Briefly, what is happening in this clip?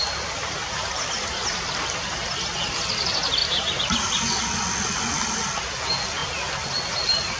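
Outdoor riverside ambience.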